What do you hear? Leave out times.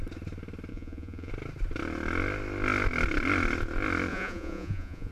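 KTM dirt bike engine.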